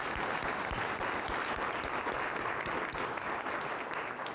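Room of people applauding, with sharp single claps close to the microphone standing out over the crowd's clapping. The applause dies away near the end.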